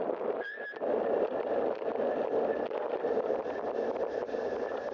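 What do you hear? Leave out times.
Steady rush of wind and tyre noise from a bicycle rolling along a wet street.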